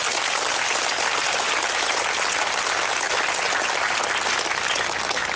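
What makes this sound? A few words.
crowd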